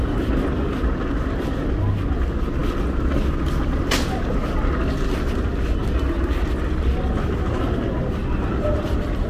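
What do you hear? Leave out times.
Airport terminal ambience.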